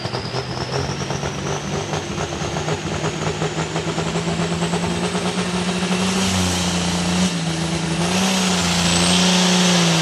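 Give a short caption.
Oliver 2150 hot farm pulling tractor's turbocharged 466-cubic-inch diesel engine running at full throttle under load while dragging a pulling sled.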